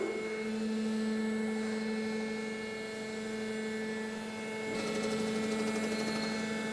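Surface-grinding machine used as a deck mill, with a CBN cutter, winding up with a rising whine and then running at a steady hum while decking an aluminium (Alusil) V8 engine block. About four and a half seconds in, a higher, rougher layer joins the hum.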